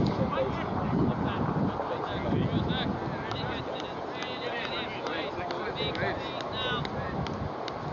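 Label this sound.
cricket ball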